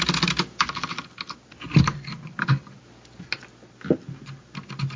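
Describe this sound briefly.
Typing on a Das Keyboard 4Q mechanical keyboard with Cherry MX Brown switches.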